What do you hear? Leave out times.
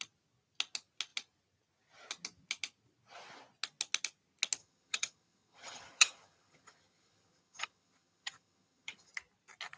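Irregular sharp clicks and taps, in loose clusters with a few short rustles, of a metal flashlight and a rock being handled.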